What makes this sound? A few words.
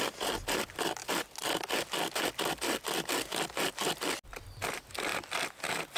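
pocket chainsaw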